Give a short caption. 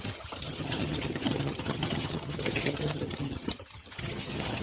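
A flock of Deshi Giribaz pigeons cooing and flapping their wings as they feed on the ground.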